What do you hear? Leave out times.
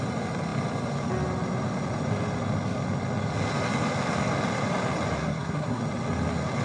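Gas brazing torch burning with a steady rushing noise while a copper pipe joint on a refrigerator compressor is heated and brazed with filler rod.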